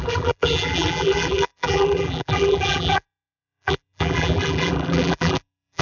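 Car horns from a convoy of cars honking in long blasts, several horns of different pitches sounding together. The sound cuts out to silence abruptly several times.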